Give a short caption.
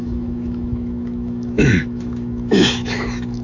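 Effortful grunts and strained exhalations from men locked in an arm-wrestling bout: a few short grunts spaced out.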